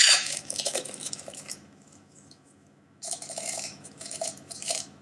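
Salt grains rustling and crunching as fingers pinch them from a tub and sprinkle them into a bowl. It comes in two bursts: one in the first couple of seconds and another from about three seconds in.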